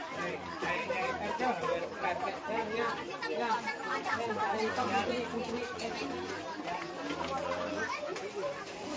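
A crowd of people talking at once: many overlapping voices in a continuous chatter, with a faint steady low hum underneath.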